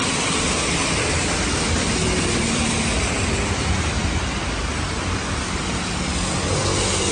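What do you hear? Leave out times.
Heavy rain on a busy city road: a steady hiss of rain and tyres on the wet tarmac, with the engines of passing cars underneath.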